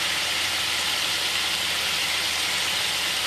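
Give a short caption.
Beef steaks sizzling steadily in a hot cast-iron skillet.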